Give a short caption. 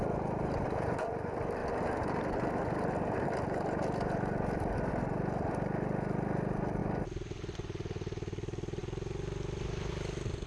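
Go-kart's small engine running under throttle.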